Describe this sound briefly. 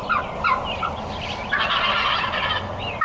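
Wild Merriam's turkey toms gobbling.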